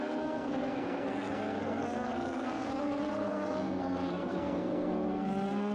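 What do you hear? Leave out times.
Several Moto2 race bikes, with Triumph 765 cc three-cylinder engines, running hard on the circuit. Their engine notes climb through the gears and fall away as they pass, many of them overlapping at once.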